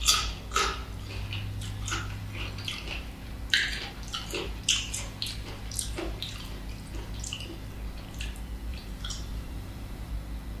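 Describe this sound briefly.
Close-up crisp biting and wet chewing of slices of green mango.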